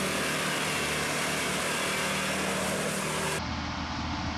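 Land Rover Defender's engine running as it drives through muddy water, with loud splashing and spray over the engine hum. About three and a half seconds in the sound cuts to a duller take of the engine and wheels splashing through a waterlogged field.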